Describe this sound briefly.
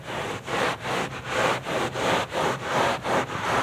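Wet cloth scrubbed hard back and forth over carpet pile.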